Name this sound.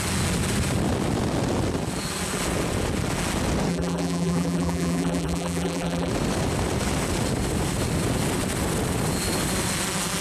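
model aircraft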